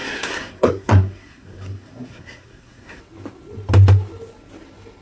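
Kitchen handling noise: a brief rustle, then two sharp knocks about a second in and a louder knock with a dull thud about four seconds in, as kitchenware is put down or bumped on the counter.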